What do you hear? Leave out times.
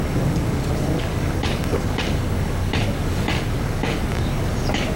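A series of sharp ticks over a low background hum.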